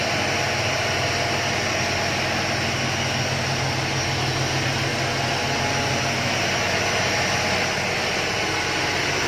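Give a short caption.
Inboard engine of a motor boat running steadily under way, a low drone mixed with the hiss of the wake.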